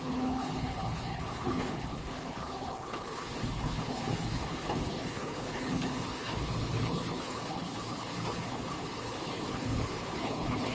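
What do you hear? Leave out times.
Kobelco SK140-8 hydraulic excavator working as it digs sand: its diesel engine and hydraulics run steadily, with repeated swells in the engine's note as the machine takes load.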